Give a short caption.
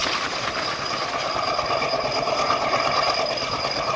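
Passenger train running at speed, heard from an open coach door: a steady rush of wheels on rail with wind noise.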